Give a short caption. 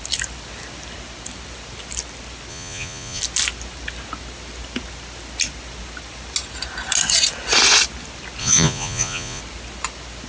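Eating instant ramyeon up close: noodles slurped and chewed in a few bursts, with scattered light clicks of metal chopsticks and spoon against the bowl.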